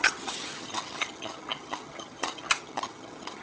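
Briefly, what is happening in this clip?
A person chewing burdock gimbap.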